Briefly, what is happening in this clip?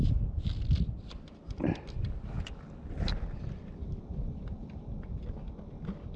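Wooden cross-style ice-fishing tip-up being lifted from the hole and handled: scattered light knocks and clicks over a low rumble.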